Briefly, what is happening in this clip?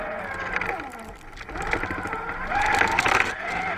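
Electric motor and gears of a radio-controlled truck whining as it drives through fresh snow.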